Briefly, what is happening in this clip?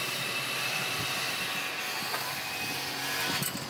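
Power tools working hardwood: an abrasive rubbing hiss over a steady motor whine, with scattered knocks.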